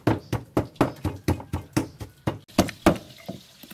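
Wooden pestle pounding in a wooden mortar, working salt, sugar and chicken powder into a crushed red chili and garlic paste: rapid dull knocks, about six a second, easing to a few lighter taps after about three seconds.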